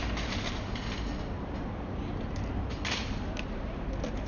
Lisbon, Pr Figueira, skaters
skaters, ridding, lisbon, traffic